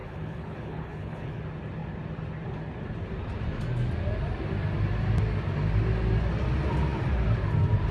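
The Scania DC9 9.3-litre five-cylinder diesel engine of a Scania K280UB bus, heard from inside the passenger cabin as a steady low hum. It grows louder from about three and a half seconds in.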